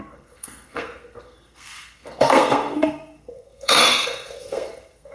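Handling clatter on a Homelite gas pressure washer as its fuel tank is opened and looked into: a few light knocks, then two louder clanks about two and three and a half seconds in, the second with a brief metallic ring.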